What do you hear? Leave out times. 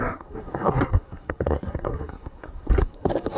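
Handling noise of a camera being picked up and moved.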